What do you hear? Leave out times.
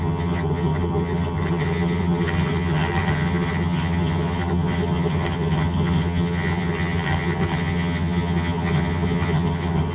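Bicycle tyre rolling on a wet road, heard from just above the front wheel: a steady droning hum over the hiss of road and spray noise.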